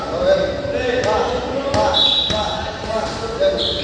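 Boxing gloves punching focus mitts: a series of sharp smacks, about one a second, with voices in the gym behind. Two short high squeaks come a little past two seconds in and near the end.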